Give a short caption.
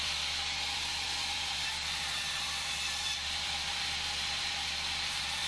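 Homemade band sawmill running steadily, a constant low machine hum with a hiss over it, as it saws mahogany boards off a log.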